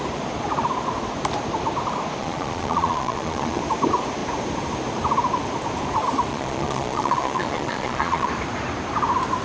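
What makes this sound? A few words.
animal call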